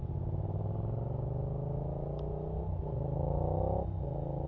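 Electric RC helicopter in flight, T-Rex 450 mechanics with a Scorpion brushless motor: a steady humming whine from the motor and rotors, its pitch gliding slowly upward, with a brief dip about four seconds in.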